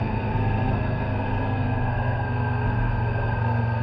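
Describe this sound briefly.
Suzuki V-Strom 650XT's 645 cc V-twin engine running under way in third gear at around 50 km/h, its note rising and falling with the throttle. The engine is new and still being run in.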